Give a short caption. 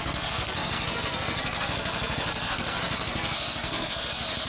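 Engine-driven portable circular-saw sawmill running steadily as its blade cuts lengthwise through a log. The engine's fast, even pulsing sits under the noise of the blade in the wood.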